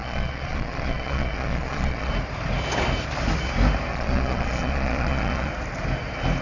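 ACE AF100D 10-ton diesel forklift reversing under load: its diesel engine runs with a low rumble under the reversing alarm, a short high beep repeating a little faster than once a second. The engine grows louder about three and a half seconds in.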